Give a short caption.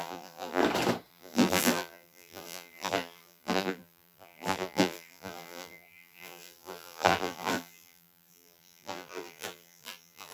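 Cardboard advent calendar being handled: irregular knocks, taps and rustles of cardboard as it is picked up and held open.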